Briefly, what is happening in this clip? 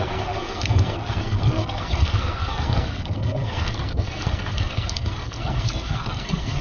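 Muddy water trickling and pouring from a pump's outlet pipe into a cloth bag tied over its mouth, with a low rumble underneath.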